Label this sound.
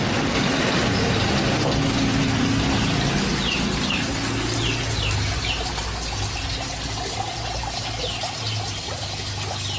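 water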